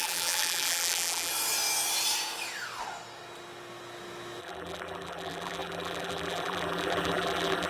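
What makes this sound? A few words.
miter saw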